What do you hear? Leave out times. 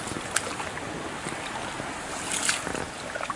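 Wooden paddle dipping and splashing in shallow water among lily pads and reeds, with irregular knocks and rustles as the small boat pushes through the vegetation.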